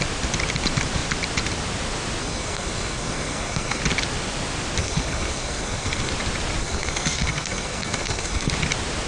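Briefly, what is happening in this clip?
Computer keyboard being typed on in a few short runs of key clicks, with pauses between.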